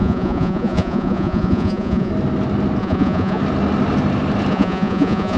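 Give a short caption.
Motorhome driving at a steady pace, its engine humming evenly under road noise, heard from inside the cab.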